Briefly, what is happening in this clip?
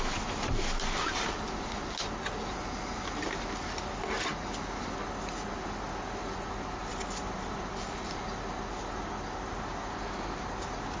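Cardboard box and plastic wrapping handled and opened by hand.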